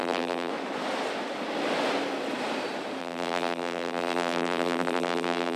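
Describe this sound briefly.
Norfolk Southern freight train rolling past, its steel wheels clicking over the rail joints again and again on top of a steady rumble.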